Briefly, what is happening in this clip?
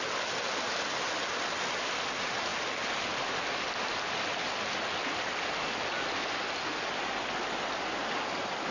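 A rocky mountain river rushing over stones, a steady, even sound.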